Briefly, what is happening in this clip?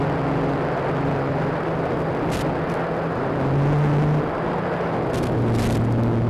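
Blade Chroma quadcopter's motors and propellers in flight: a loud buzzing hum whose pitch steps up and down with the throttle, over a rush of air noise.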